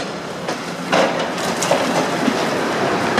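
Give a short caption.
Excavator demolishing a brick building: bricks, timber and rubble crashing and clattering down in irregular knocks and crashes over the low, steady running of the machine's engine.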